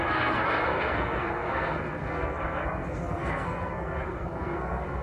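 JetCat P250-Pro-S model jet turbine on a large radio-controlled jet, a steady roar with a whine in it, growing fainter from about half a second in as the aircraft moves away.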